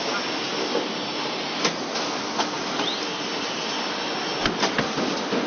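Car assembly line noise: a steady clatter and hum of the line, with scattered sharp clicks and knocks of parts and tools. A high tone rises and then holds for a second or two, once at the start and again about three seconds in.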